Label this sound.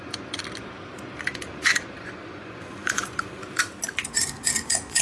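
rain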